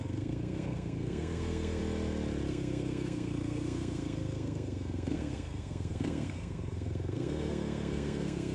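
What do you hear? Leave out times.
Kawasaki KFX 450R ATV's single-cylinder four-stroke engine running while under way, heard from on board, its pitch rising and falling several times as the throttle is opened and eased off.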